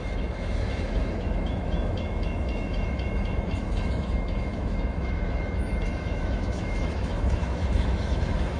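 Steady low rumble of a freight train's EMD diesel locomotives, an SD40 and a GP38, approaching in the distance, with a faint steady high-pitched whine over it.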